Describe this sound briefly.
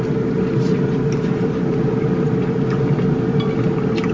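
Steady mechanical hum with one constant mid-pitched tone.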